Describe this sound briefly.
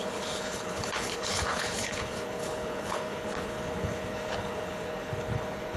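Loose sheets of paper being handled and slid aside by hand.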